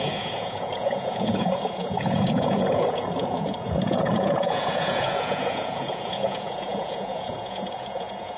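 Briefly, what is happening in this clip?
Scuba diver's regulator breathing underwater.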